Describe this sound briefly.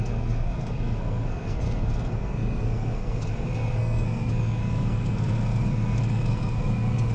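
Heavy farm machine engine running steadily with a constant low drone.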